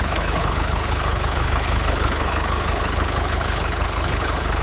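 Mahindra Arjun 555 Ultra tractor's diesel engine running steadily at low revs as the tractor crawls along in its added extra-low gear.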